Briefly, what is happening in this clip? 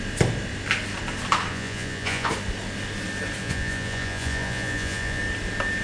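Light knocks and taps from a plastic mixing bowl and a lump of bread dough being handled on a stainless steel worktop.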